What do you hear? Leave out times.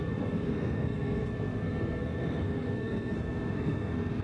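Airbus A320 cabin noise during the climb after takeoff: the jet engines' steady drone under a haze of airflow, with several steady whining tones.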